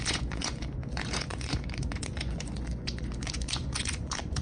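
Clear plastic wrap crinkling and tearing as it is peeled off a stack of trading cards, a quick irregular run of small crackles.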